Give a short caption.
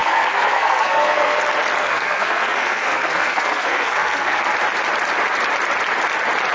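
Audience applauding steadily in a large church.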